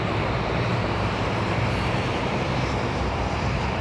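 Steady low rumble of outdoor urban background noise, even throughout with no distinct events.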